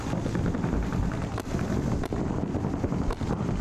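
Wind buffeting the microphone, with a handful of sharp pops scattered through from paintball markers firing in the drill.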